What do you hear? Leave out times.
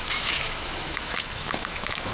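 Wood fire crackling in the stove under a cast-iron cauldron: sharp, irregular pops and snaps over a steady hiss.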